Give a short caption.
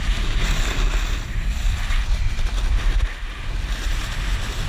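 Wind buffeting an action camera's microphone together with a snowboard hissing and scraping over packed snow as it carves downhill.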